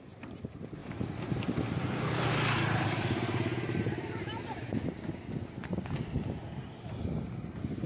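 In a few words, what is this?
motorcycle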